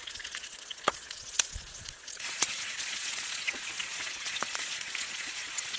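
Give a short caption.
Burger patties frying in a skillet over a campfire: a dense, steady sizzle with many sharp pops.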